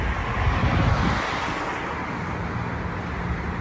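A car going past on a wet road: a rushing tyre hiss with a low rumble that swells over the first second or two and then slowly fades.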